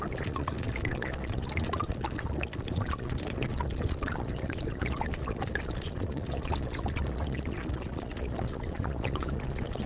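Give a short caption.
Liquid bubbling and gurgling steadily in a cauldron, with frequent small pops and crackles from a fire over a low steady rumble.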